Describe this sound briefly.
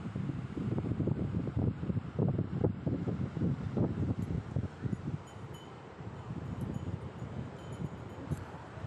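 Steady wash of surf breaking on a beach, with voices of people around.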